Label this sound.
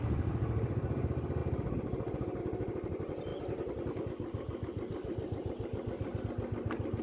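motorcycle engine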